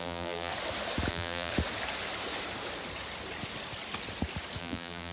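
A shallow woodland stream running over stones, a steady rush that swells for a couple of seconds about half a second in and then eases. A few light footsteps on a dirt path tick through it.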